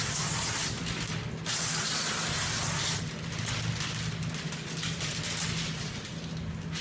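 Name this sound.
spray nozzle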